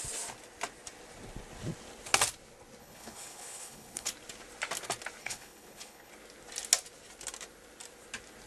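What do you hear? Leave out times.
Bottom cover of a Dell Latitude 5520 laptop being pried off with a pry tool: irregular sharp clicks and snaps as its clips release one by one, with a brief scrape, over a faint steady hum.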